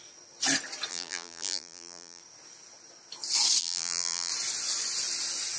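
Two short knocks about a second apart, then water pouring into a saucepan from about three seconds in, loudest at first and then steady, cutting off suddenly.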